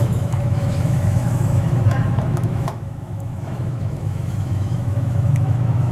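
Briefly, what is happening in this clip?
Steady low hum inside a Mitsubishi traction elevator cab while riding.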